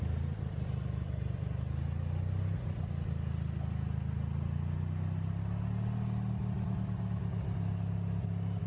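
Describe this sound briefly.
Small engines of modified off-road lawn tractors running as the machines crawl up a dirt trail, more than one engine at slightly different pitches.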